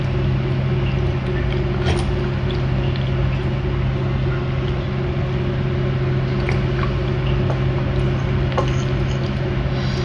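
Eating boiled instant noodles with egg from a ceramic bowl: a few faint clicks of a metal spoon and soft wet eating sounds over a steady low hum.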